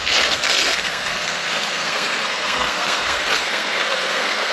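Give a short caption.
Small mountain creek running over rocks: a steady rushing hiss.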